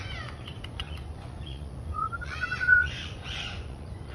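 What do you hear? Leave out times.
Oriental pied hornbill giving harsh, cawing calls.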